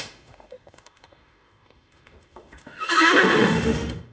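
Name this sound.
horse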